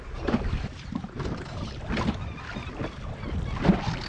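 Wind buffeting the microphone over a steady low rumble, with irregular short splashes and knocks of choppy water slapping against the hull of a drifting jet ski.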